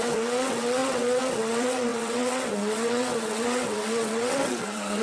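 Ariel Atom doing a burnout: the engine is held at high revs, its pitch wavering, with the rear tyres spinning and squealing, and the revs drop off at the very end.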